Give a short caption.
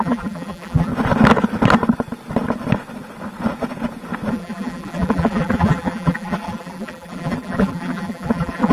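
Mountain bike clattering down a dirt forest trail: a steady rumble of tyres and rattling parts, broken by clusters of sharp knocks over bumps and roots, several times over.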